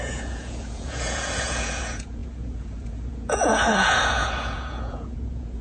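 A woman's breath followed by a drawn-out vocal sigh that falls steeply in pitch, about three and a half seconds in.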